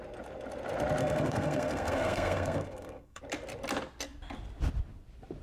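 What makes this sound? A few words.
sewing machine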